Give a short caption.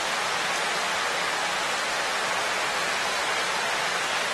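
Steady rushing of a small forest creek.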